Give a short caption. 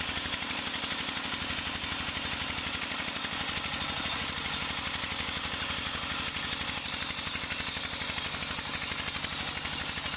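Engine-driven homemade circular saw bench running steadily as its blade rips lengthwise along a coconut-wood beam.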